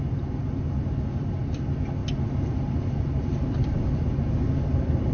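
Steady low mechanical hum, like an idling engine, with two faint short clicks about one and a half seconds in.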